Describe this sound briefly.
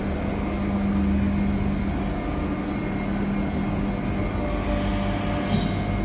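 Hydraulic press brake's pump motor running with a steady hum over a low rumble, with two short hisses well apart.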